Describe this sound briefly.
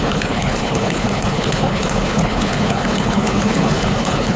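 A spoon clicks and scrapes against a bowl in quick, irregular strokes while mayonnaise and cream cheese are stirred into a creamy sauce. A steady hum runs underneath, from the Ninja Foodi Max air-crisping at 210 °C.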